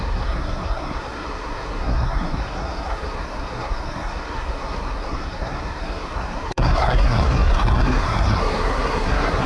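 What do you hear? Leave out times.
Wind buffeting a GoPro Hero 4 Silver's microphone.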